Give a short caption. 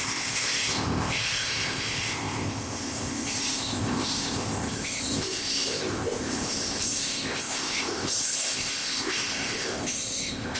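A freight train of loaded tank cars rolling past close by, steel wheels clattering and squealing on the rails.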